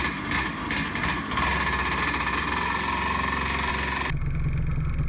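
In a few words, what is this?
kart engine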